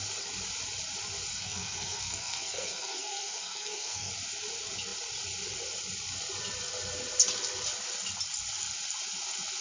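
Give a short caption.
Oil sizzling steadily in a kadai as gram-flour-battered, potato-stuffed pointed gourd rounds deep-fry, with scattered small pops.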